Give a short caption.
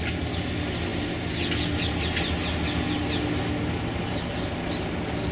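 Steady low hum of ship engines on the river.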